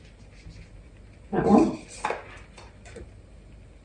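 Tarot cards being handled and drawn from the deck: soft slides and a few light clicks, the sharpest about two seconds in. Just before it comes a brief voiced murmur.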